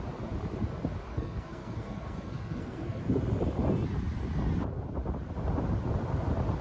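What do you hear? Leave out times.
Wind buffeting the microphone over the steady wash of ocean surf.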